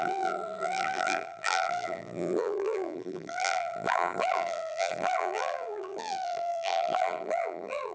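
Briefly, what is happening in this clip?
A dachshund howling in long, drawn-out notes that sag slowly in pitch, with short yips mixed in.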